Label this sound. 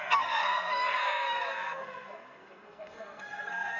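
rooster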